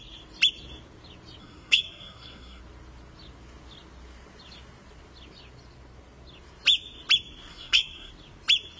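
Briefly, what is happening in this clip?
Alpine marmot giving its shrill alarm whistles.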